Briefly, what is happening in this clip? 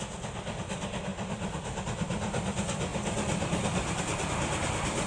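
SAR 620 class steam locomotive 621 'The Duke' sounding its chime whistle.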